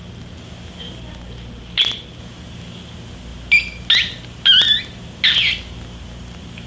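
Kitten mewing: a series of short, high calls, the loudest about one and a half seconds in, then four or five more in quick succession.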